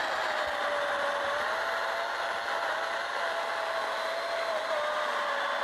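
Cordless 14-inch electric chainsaw running steadily with a steady whine, its chain cutting into a wooden tree stump; it cuts off suddenly near the end.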